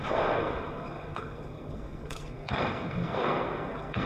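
Trap shotgun shot echoing away over the range, then about two and a half seconds in another, fainter shotgun shot with its own echo. Two sharp clicks come near the end.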